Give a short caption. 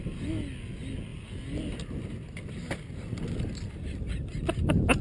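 Wind rumbling on the microphone outdoors.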